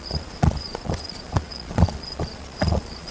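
Slow, hollow knocking footfalls, about two or three a second and unevenly spaced.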